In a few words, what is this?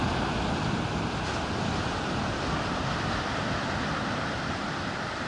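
ocean waves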